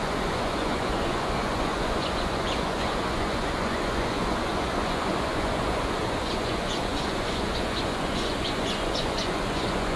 雙流國家森林遊樂區, Shizi Township - Stream and birds sound
Entrance to a forest recreation area, in the morning, Traffic sound, Bird call, Stream sound
Binaural recordings, Sony PCM D100+ Soundman OKM II
Shizi Township, 丹路二巷23號